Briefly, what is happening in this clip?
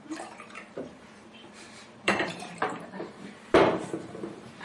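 Wine bottle and wine glasses knocking and clinking on a wooden table as red wine is poured into glasses.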